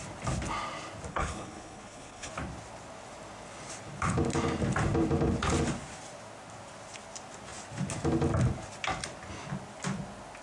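Hands folding and pressing glued leather edges inward: quiet rustling and rubbing in two spells, about four seconds in and again about eight seconds in, with a few small clicks and taps between.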